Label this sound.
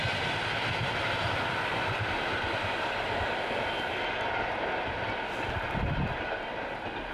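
passenger train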